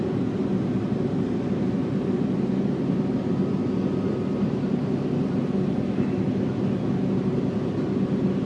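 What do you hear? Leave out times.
Interior drone of a 2009 Orion VII NG hybrid city bus, its drivetrain running steadily while the bus stands.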